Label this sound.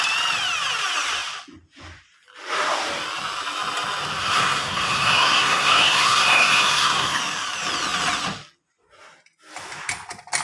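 electric drill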